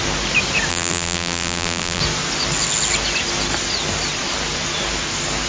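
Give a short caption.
Natural outdoor ambience.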